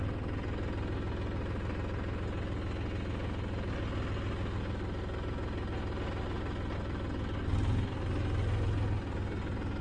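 Diesel tractor engine running steadily while the tractor pulls a cultivator through the soil, a deep continuous drone. It swells louder briefly about seven and a half seconds in and again near the end.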